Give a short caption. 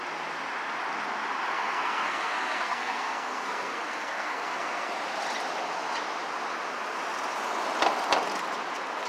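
Street traffic: vehicles driving past close by, the noise swelling and fading as each one passes.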